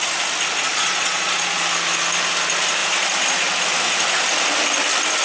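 Automatic oral-liquid filling and ROPP capping machine running: a steady mechanical whir with light, rapid clicking of its moving parts.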